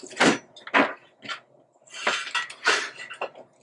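Handling noise from wiring up an LED strip light: cables and a plastic LED strip reel moved about on a tabletop and a laptop charger plug handled, giving a string of irregular clicks, knocks and rustles.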